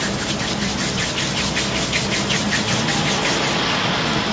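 Palms rolling a soft cornmeal dough into a ball: faint, quick, rhythmic rubbing strokes that stop near the end.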